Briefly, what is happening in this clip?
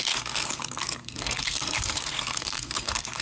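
Foil wrapper of a trading-card pack crinkling and tearing as it is opened by hand.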